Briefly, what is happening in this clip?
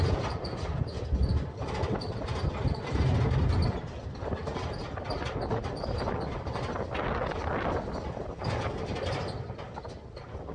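Riding in the open back of a small utility truck: steady engine and road noise, with the metal body and rails rattling over bumps throughout.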